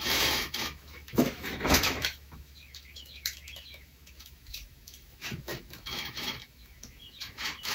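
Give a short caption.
Deco mesh being pulled off its roll and spread out on a cutting mat: soft rustling and scraping with scattered knocks on the table.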